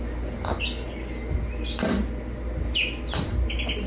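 A sharp click about halfway through and a softer one about a second later, as a golf club knocks a ball into place on an artificial-turf hitting mat. Short, high bird-like chirps sound now and then.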